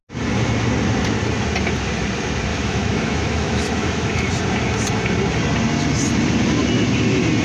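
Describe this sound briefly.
Mercedes-Benz Actros truck on the move, heard from inside the cab: steady engine and road noise.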